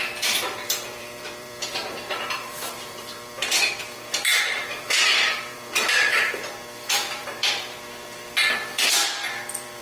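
Irregular metal clanks and clicks from steel engine-hoist parts being handled and fitted together, some with a brief ring, over a steady electrical hum.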